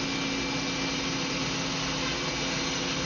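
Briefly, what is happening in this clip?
Large circular sawmill blade and the mill's power plant running hard while sawing a white pine log.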